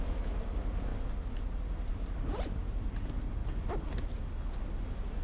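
City street traffic noise with a steady low rumble, partly wind on the microphone, and two short falling squeaks about two and three and a half seconds in.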